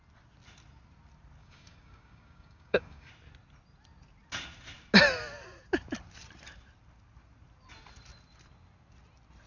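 A single short, loud animal call with a falling pitch about halfway through, preceded by a sharp click a couple of seconds earlier and followed by a few softer sounds; otherwise quiet.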